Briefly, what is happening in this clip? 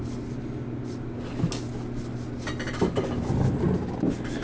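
A stack of baseball trading cards being leafed through by hand, card after card slid and flipped, giving scattered soft clicks and snaps of card stock.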